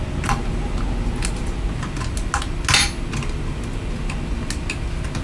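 Small clicks and taps as a laptop's 2.5-inch hard drive and its bracket are worked loose from the drive bay by hand, with one louder knock about two and a half seconds in.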